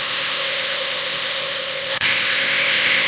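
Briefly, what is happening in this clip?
Electric straight die grinder running with a steady whine, its carbide burr cutting into wood with a continuous hissing rasp.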